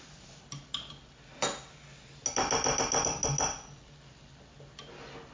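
Spoon clinking rapidly against a dish, about a dozen quick ringing strikes in a second, after a few single clinks of tableware.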